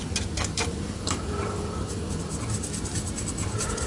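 A paintbrush working thinned paint onto a small, dry basswood carving: soft brushing on the wood with a run of faint ticks, one a little sharper about a second in.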